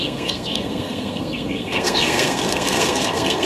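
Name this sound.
songbird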